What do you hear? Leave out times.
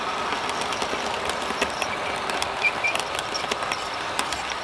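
Model passenger cars rolling along the track, a continuous rolling noise with many sharp clicks from the wheels crossing rail joints, slowly fading as the train moves away.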